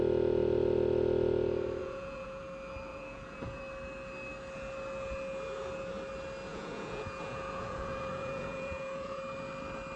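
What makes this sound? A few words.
air pump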